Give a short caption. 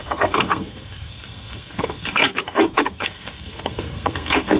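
Irregular metal clicks and knocks of a screwdriver working a worm-drive hose clamp and hands handling the rubber intake boot of an Arctic Cat Wildcat side-by-side.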